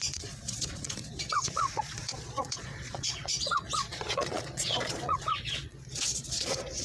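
Chickens in a wire cage giving soft, short clucks, several in quick pairs, with scattered sharp clicks among them.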